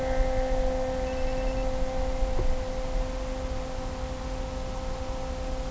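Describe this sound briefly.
Electric motor and propeller of a Maxi Swift FPV model plane in flight: a steady whine with several overtones.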